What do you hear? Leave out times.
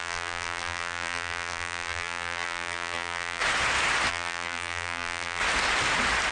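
A large concert-hall audience applauding to greet the violin soloist.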